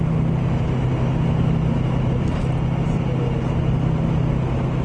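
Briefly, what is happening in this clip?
Steady engine hum and road noise inside a moving tour coach's cabin.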